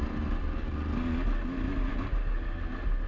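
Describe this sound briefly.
KTM dirt bike engine running on a trail ride, heard from the bike itself. Its pitch rises and falls again and again as the throttle is opened and closed.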